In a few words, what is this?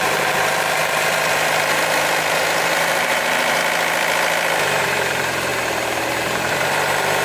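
car engine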